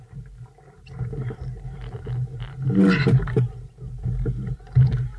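Wind buffeting the microphone and water rushing and splashing along the hull of a small sailing dinghy in choppy water. A short moaning tone comes about two and a half seconds in, and a hard thump about four and a half seconds in.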